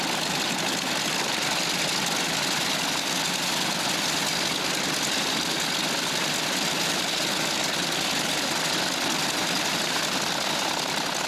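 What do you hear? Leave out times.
Twin radial piston engines of a Douglas A-26 Invader running steadily at taxi power, propellers turning, as one dense, unchanging drone.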